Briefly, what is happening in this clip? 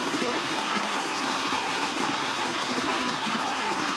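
Miniature railway train running steadily along its track, the locomotive's engine noise mixed with the rumble of small wheels on the rails, heard from the passenger seats.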